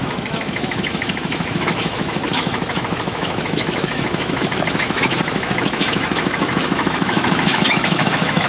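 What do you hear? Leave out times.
Antique flywheel-type stationary gas engine running with a steady, rapid chugging and light ticks.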